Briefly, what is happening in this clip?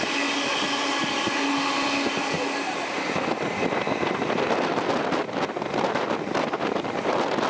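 A steam-hauled passenger train running at speed, heard from a carriage window: steady rushing wind and wheel-on-rail noise.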